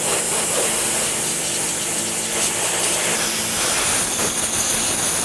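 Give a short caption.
Pressure washer jet spraying a simmered whitetail deer skull, a steady loud hiss of water blasting the remaining meat off the bone.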